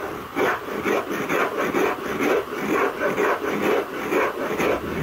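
Millet being ground by hand on a flat grinding stone, the upper hand stone rasping back and forth over the grain at about two strokes a second. The strokes start just under half a second in.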